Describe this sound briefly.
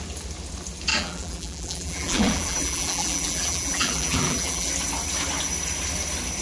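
Dredged porgy fillet frying in hot oil in a stainless skillet: a steady sizzle that comes up as the fish is laid in, with scattered pops and crackles.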